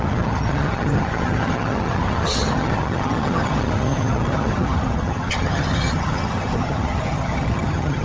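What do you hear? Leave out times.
Street traffic passing.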